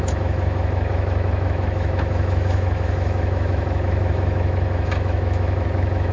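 Fishing boat's engine idling, a steady low hum, with a few faint light ticks over it.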